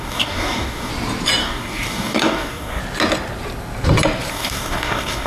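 A handful of sharp knocks and clicks, irregularly spaced, as gloved hands grip and work the fuel filter and water separator bowl on a diesel engine to crack it loose.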